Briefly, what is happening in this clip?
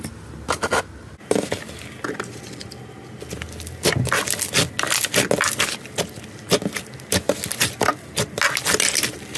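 Slime being stretched, folded and squished by hand, giving irregular small sharp clicks and pops from trapped air.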